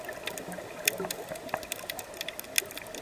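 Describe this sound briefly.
Underwater sound through a diving camera housing: a steady hum under dense crackling clicks, typical of snapping shrimp on a reef.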